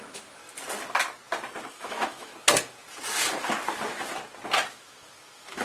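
Scattered handling noises, light knocks and clicks with short stretches of rustling, as a person moves things around a workbench.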